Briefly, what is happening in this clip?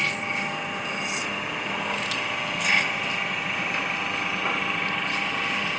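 Plywood knife grinder running: the grinding head's electric motor gives a steady hum with a whine of several held tones as it works along a long veneer peeling knife. Short, sharp scraping sounds come and go at irregular intervals.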